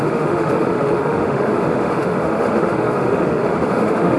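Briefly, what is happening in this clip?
Steady engine and road noise inside a vehicle's cab cruising at highway speed, even and unchanging throughout.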